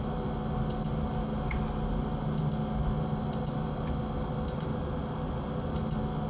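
Computer mouse clicking: about six quick pairs of sharp clicks spread out, with a few more close together near the end, over a steady low electrical hum.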